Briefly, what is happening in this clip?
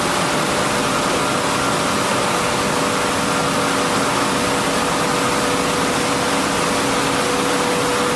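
Millet milling plant machinery running: a steady, loud wash of machine noise with several hums held over it.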